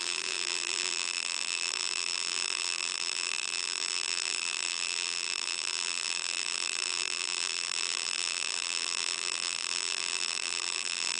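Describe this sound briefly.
Corded electric drill boring holes into a metal ceiling plate.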